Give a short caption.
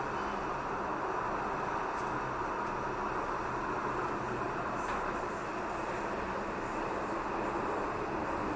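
MTR M-train electric multiple unit running at speed.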